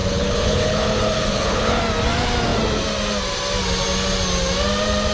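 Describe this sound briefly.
Brushless motors and propellers of a Charpu 210 FPV racing quadcopter, heard from its onboard camera: a loud whine of several close pitches that shift together with the throttle.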